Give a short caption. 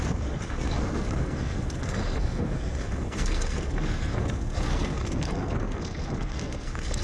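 Wind buffeting the microphone as a mountain bike descends a rocky dirt trail at speed. Tyres crunch over loose stones and the bike rattles over the bumps throughout.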